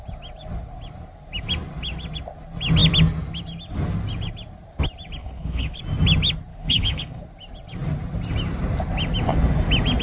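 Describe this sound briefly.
Duckling peeping in short, high calls, again and again.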